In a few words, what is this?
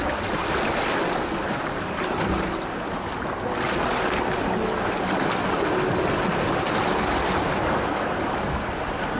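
ocean waves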